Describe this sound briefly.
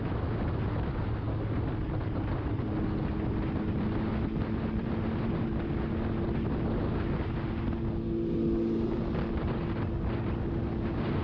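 MV Agusta Dragster RR's 800 cc three-cylinder engine running at a steady cruising speed, its note holding nearly constant. Heavy wind rushes over the microphone.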